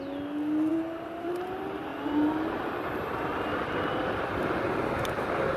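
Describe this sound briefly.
Electric scooter's motor whine climbing in pitch as it speeds up, under a steadily growing rush of wind and tyre noise.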